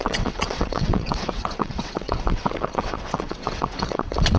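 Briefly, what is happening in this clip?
Hooves of a Missouri Fox Trotter striking a paved road in a steady, rapid run of hoofbeats: the footfall of the horse being asked for a saddle gait or rack going downhill.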